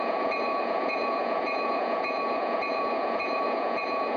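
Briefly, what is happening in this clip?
O scale Amtrak F59PHI model locomotive with its onboard sound playing a diesel locomotive running steadily, with a few fixed tones over a steady rumble and no breaks.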